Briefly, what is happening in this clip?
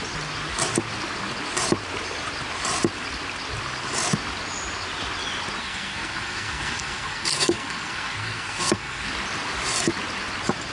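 Heavy cleaver chopping vegetables on a wooden cutting board.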